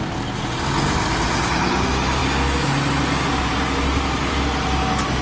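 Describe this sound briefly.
International DT530 inline-six diesel engine of a 1999 International 4900 dump truck running steadily.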